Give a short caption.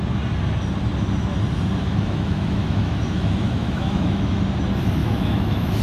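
Tulloch DRC40 600 hp diesel railcar creeping along the track, its diesel engine running with a steady low drone that grows a little louder as it approaches.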